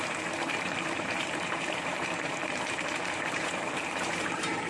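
Spiced yellow arsik broth with fish and long beans simmering in an uncovered wok: a steady bubbling with fine crackles.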